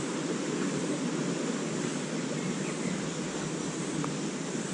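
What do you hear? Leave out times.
A steady rushing noise that stays even throughout, with no distinct knocks or steps standing out.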